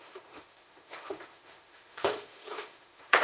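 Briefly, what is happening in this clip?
Packing tape on a cardboard shipping box being slit and torn open, in irregular scraping rasps and sharp ticks.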